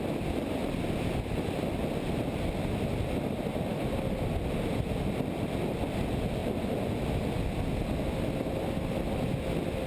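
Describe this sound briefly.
Sound from a camera on board an RC airplane in flight: a loud, steady rush of wind over the microphone mixed with the plane's motor and propeller running.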